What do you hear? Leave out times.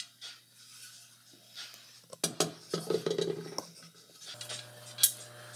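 Metal clicks and clatters of a pressure canner lid being handled and turned over.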